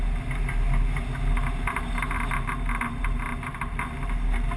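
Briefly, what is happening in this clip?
Rushing airflow of a hang glider in flight buffeting a wing-mounted camera's microphone.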